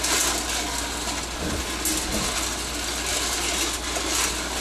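Whirley Pop stovetop popcorn popper being hand-cranked, its gears and stirring arm turning the unpopped kernels in the aluminium pot with a quiet steady rattle. The kernels are still heating and none are popping yet.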